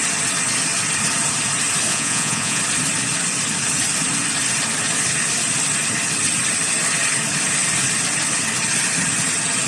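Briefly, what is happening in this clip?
GT2-5 wire straightening and cutting machine running steadily, a continuous mechanical drone with a high hiss on top, as wire feeds through its rollers.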